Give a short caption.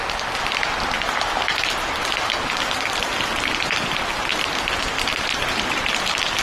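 Rain falling: a steady patter with many irregular sharp ticks of drops striking close to the microphone.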